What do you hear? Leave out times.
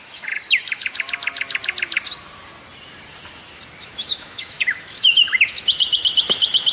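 Birds calling.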